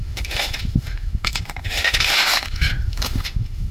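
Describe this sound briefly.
Shovel blade scraping over stony ground and scooping up broken flat stone.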